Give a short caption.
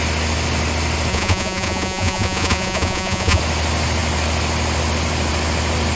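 Sawmill machinery running steadily with a loud, low drone.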